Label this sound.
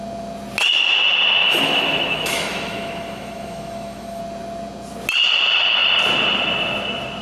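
baseball bat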